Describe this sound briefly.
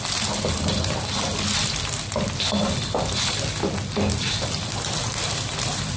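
Beaten eggs sizzling in hot oil in a wok while a wooden spatula stirs and breaks them into a scramble.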